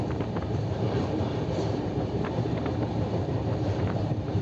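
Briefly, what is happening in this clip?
Passenger train in motion: the steady rumble and rush of an LHB coach running on the rails, with scattered light clicks.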